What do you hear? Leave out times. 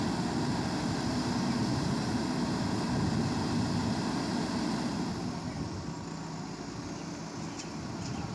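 Diesel engines of JCB 3DX backhoe loaders running steadily under load as they dig and load soil.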